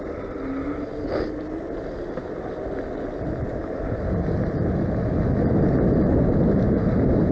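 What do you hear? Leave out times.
Wind rushing over the microphone and tyre rumble on rough asphalt from a moving electric scooter.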